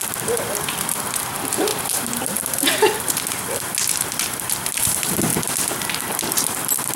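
Wood and brush bonfire crackling steadily, with many irregular sharp pops and snaps.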